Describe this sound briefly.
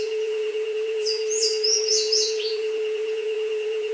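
A steady pure tone, with a fainter higher tone wavering above it, plays over a jungle ambience of birds.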